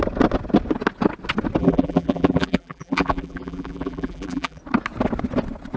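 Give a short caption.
Irregular clicks and taps of a Phillips screwdriver working screws out of a Cricut Maker 3's plastic base, with the small screws set down on a silicone work mat.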